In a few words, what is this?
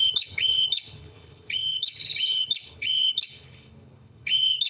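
tailorbird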